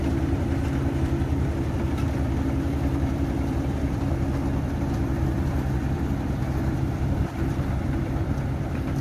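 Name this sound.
combine harvester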